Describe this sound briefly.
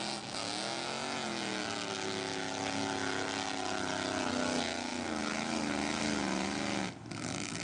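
Lifted mud trucks' engines revving hard under load, pitch swinging up and down.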